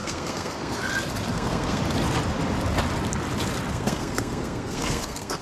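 Surf washing up a pebble beach as a steady rushing noise, with a few sharp clicks near the end.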